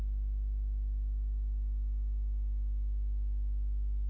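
Steady low electrical mains hum with a few faint higher overtones, unchanging throughout.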